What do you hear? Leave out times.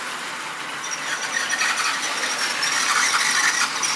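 Model railway train running on the layout's track, with wheels rattling on the rails and a high squeal that comes and goes.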